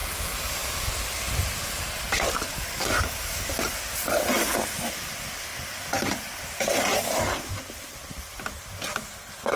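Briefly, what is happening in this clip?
A utensil stirring and scraping food in a cooking pan.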